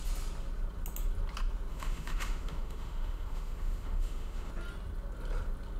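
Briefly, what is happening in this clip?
Computer keyboard keystrokes and mouse clicks, faint and irregular.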